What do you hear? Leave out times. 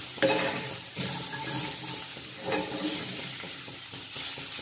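Metal spoon stirring and scraping a frying beef-and-onion mince in a cast-iron kadai, over a steady sizzle.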